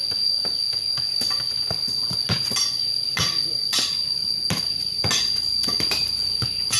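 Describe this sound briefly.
A football being kicked and bouncing on a concrete lane, making about a dozen irregular sharp thuds, over a steady high-pitched insect drone.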